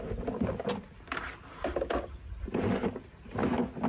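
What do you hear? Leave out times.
Unpacking a cardboard box of plastic shed parts.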